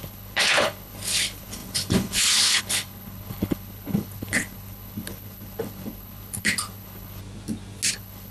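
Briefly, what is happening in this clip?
Small side cutters snipping the thin balance wires on an 18650 lithium battery pack.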